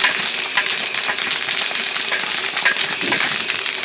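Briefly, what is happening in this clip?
Popcorn kernels popping in a dense, steady crackle in an open steel kettle-corn kettle.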